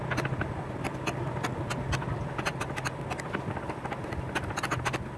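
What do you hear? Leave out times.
Metal spoon clinking and scraping against a ceramic bowl, mashing canned sardines in tomato sauce: irregular sharp taps over a low steady hum.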